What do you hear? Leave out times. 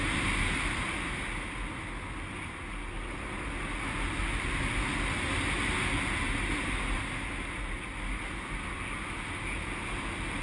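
Airflow rushing over a GoPro during a paraglider flight.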